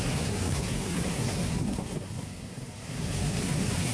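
Wind buffeting the microphone on the deck of a moving ferry, over the low rush of the boat running through the water. The wind eases for about a second near the middle, then picks up again.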